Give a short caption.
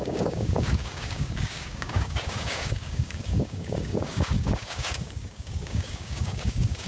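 Skis scraping and hissing over snow during a downhill run, with wind buffeting the microphone, swelling louder in several turns.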